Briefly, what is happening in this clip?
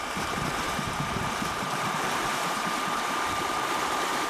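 Yardmaster side-mounted effluent stirrer running in a large slurry tank: a steady machine drone with a constant high whine over an even wash of noise.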